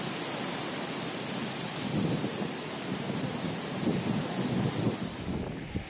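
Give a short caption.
Cyclone-force wind and heavy rain lashing coconut palms, a loud dense rush.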